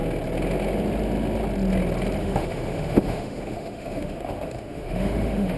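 Engine of a 4x4 off-road vehicle running under load, its pitch rising and falling as it climbs and drives over rough ground. Two sharp knocks come close together about two and a half seconds in, the second the louder.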